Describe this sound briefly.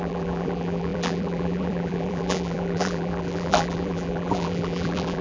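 A steady low electrical hum, with a handful of short sharp clicks scattered through it.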